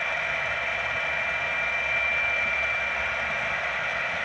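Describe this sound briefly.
Model railway locomotive running on the layout: a steady mechanical whir with a constant high-pitched whine over it.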